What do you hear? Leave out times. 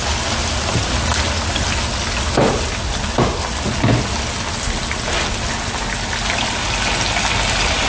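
Whole fish frying in hot oil: a steady sizzle.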